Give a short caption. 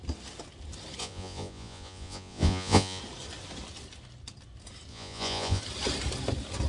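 Plastic bubble wrap and plastic sheeting rustling and crinkling as they are handled.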